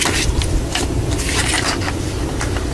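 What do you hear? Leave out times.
Paper CD booklet pages being flipped and handled, a dry papery rustling with scattered light clicks and flicks.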